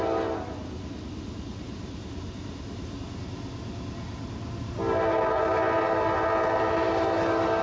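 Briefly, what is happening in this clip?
Freight locomotive's air horn blowing the grade-crossing signal.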